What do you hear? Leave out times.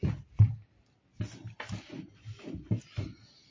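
Hands kneading soft flour dough in a bowl.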